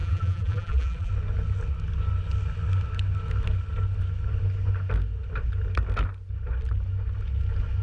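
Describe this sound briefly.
Empty farm trailer being towed along a wet road: a constant low rumble with wind buffeting the camera, and frequent knocks and rattles from the trailer body.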